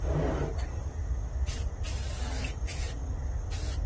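Aerosol spray-paint can spraying black paint in a string of short hissing bursts, about six in four seconds.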